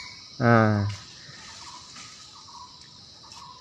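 Steady high-pitched insect chorus in forest, with a man's brief voiced sound about half a second in.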